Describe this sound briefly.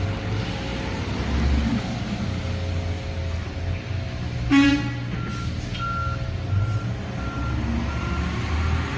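Garbage truck running with its reversing alarm beeping over and over, its engine revving up and settling a few times, with a few sharp clanks or hisses.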